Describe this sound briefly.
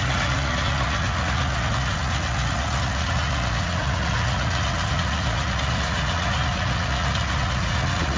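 Kioti DK5010HS tractor's diesel engine running steadily under load as it pulls and drives a Verti-Drain deep-tine aerator.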